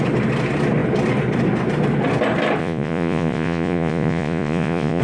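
Lapidary polishing machine running steadily: a motor hum under a constant noisy rattle. A couple of sharp knocks come about halfway, and a click near the end.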